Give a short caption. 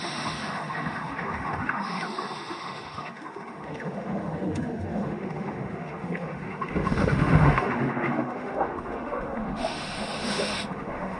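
Scuba diver breathing through a regulator underwater: short hissing inhalations alternate with rushes of exhaled bubbles.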